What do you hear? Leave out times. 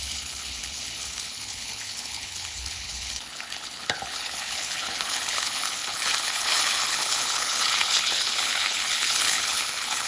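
Sliced onions sizzling in hot olive oil in a stainless steel pan while being stirred with a wooden spatula.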